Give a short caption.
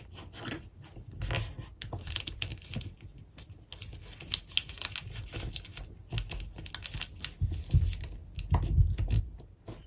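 Origami paper being folded and creased by hand: irregular rustling, crinkling and small clicks as the sheets are pressed flat and tucked, with scattered low thumps.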